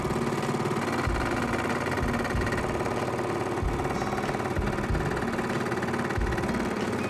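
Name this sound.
embroidery machine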